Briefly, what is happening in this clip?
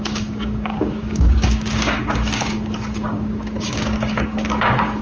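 Paper picture-book pages rustling as the book is handled and a page is turned, with light taps and a soft thump as the book meets the table, over a faint steady hum.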